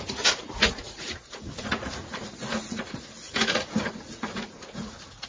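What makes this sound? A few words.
hay rustling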